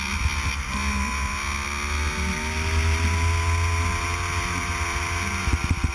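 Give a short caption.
Racing go-kart engine heard on board, its pitch climbing and falling again and again as it is accelerated and backed off through the turns. Wind rumbles unevenly on the microphone underneath.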